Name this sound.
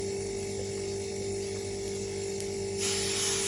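electrical hum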